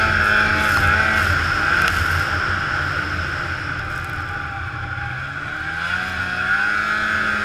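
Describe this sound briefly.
Ski-Doo snowmobile engine running hard at speed over snow, with a steady high whine.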